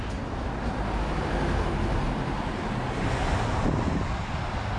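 City street traffic going by, with wind rumbling on the microphone; one vehicle passing grows louder about three to four seconds in.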